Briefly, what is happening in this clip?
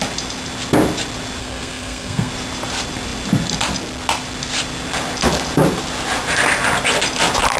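A cat batting and pawing at a magnet on a refrigerator door: irregular taps, clicks and knocks of paw and magnet against the door, some in quick clusters, over a faint steady low hum.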